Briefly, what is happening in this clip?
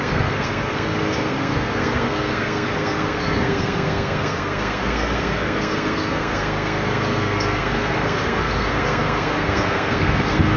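Siemens Vectron electric locomotive hauling passenger coaches, approaching on curving track.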